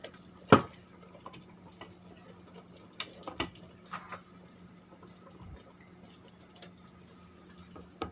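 Drops of hot ginger brown-sugar syrup falling into a glass bowl of cold water: a few separate small plops and clicks, the loudest about half a second in. It is the cold-water test that shows whether the boiled syrup is cooked.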